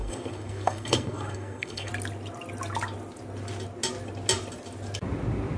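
Leafy greens being swished by hand in a steel bowl of water and lifted out to drip into a mesh strainer, with small splashes and drips. About four and a half seconds in it gives way to steady room noise.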